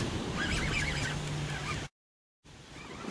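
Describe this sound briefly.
Surf washing onto the beach with wind buffeting the microphone.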